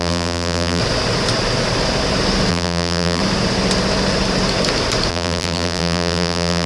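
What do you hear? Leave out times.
Steady background hum and hiss of room noise, fan-like.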